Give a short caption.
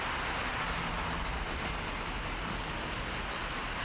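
Road traffic on a multi-lane city street: a steady wash of cars driving past, swelling now and then as a vehicle goes by.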